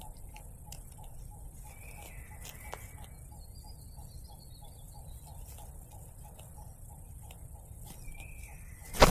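Young cuckoo chick flapping its wings in the nest: a brief loud rustle near the end. Before it come two faint short chirps and a soft steady ticking of about four a second.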